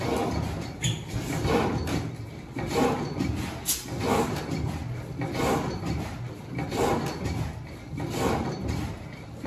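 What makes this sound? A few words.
stationary engine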